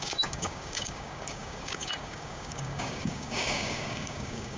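Scattered light clicks and taps of a small knife and a glass jar used as a round cutter on a sheet of pastry, with a brief soft rustle about three and a half seconds in.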